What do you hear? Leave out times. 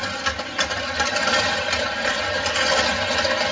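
Battery-powered puppy-race toy running.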